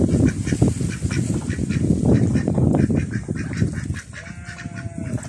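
Domestic ducks quacking and splashing as they dabble and feed in the water, loudest over the first half. About four and a half seconds in comes one longer, held call.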